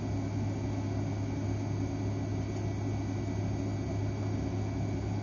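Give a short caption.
Pratt & Whitney JT8D turbofans of a McDonnell Douglas MD-88 idling, heard inside the rear cabin: a steady low drone with a thin, even high whine over it.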